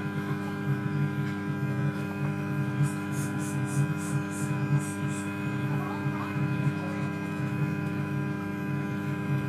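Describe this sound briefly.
Steady electrical mains hum, a stack of unchanging tones.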